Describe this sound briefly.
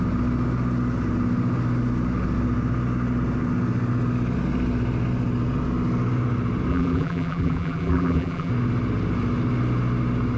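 Ford Tri-Motor's three radial engines and propellers running steadily in level flight, heard from inside the cabin as a loud, unchanging low hum.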